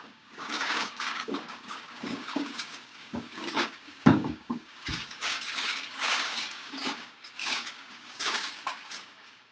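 Crumpled brown packing paper rustling and crinkling in bursts as it is pulled out of a cardboard box and a helmet in a cloth drawstring bag is lifted out, with a couple of dull thumps about four seconds in.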